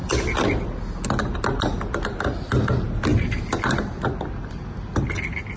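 A screwdriver tightening the screw that closes a metal wall-lamp base, with small irregular metal clicks and scrapes as the tip turns and the parts are handled. The clicks stop near the end.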